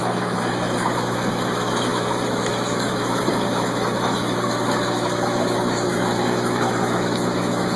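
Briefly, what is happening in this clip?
Steady rush of water circulating in a saltwater stock-tank aquarium, over a constant low electrical hum from its pumps.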